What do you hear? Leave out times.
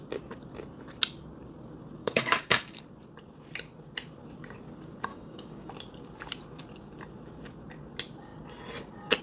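Close-up biting and crunching of dry, chalky clay chunks: irregular sharp crunches throughout.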